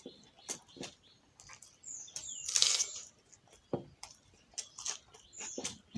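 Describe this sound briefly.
Close-up mouth and hand sounds of eating rice and vegetable curry by hand: fingers squishing rice against a steel plate, chewing and lip smacks, many small clicks.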